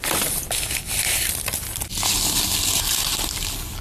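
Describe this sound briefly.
Paste-coated floral foam crushed and crumbled by hand: a dense run of crisp crunching and crackling with frequent sharp cracks.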